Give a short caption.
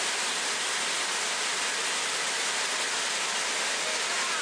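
A waterfall pours over a rock ledge into a pool, making a steady rushing of water.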